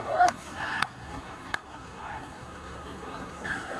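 Rugby players shouting short, high calls in the first second as the lineout sets up, then quieter field ambience with a single sharp click near the middle and another brief shout near the end.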